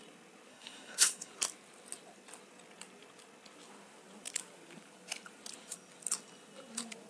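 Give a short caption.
Crisp papad being bitten and chewed close to the microphone.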